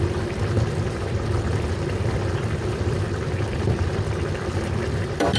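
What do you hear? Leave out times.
Pots of beef goulash and vegetable rice simmering steadily on the stove.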